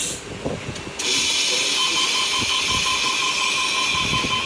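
A Tangara electric train standing at the platform gives a short burst of air hiss. About a second later a steady hiss of air starts, and with it a rapid beeping, about four beeps a second: the door-closing warning as the doors shut. Wind buffets the microphone underneath.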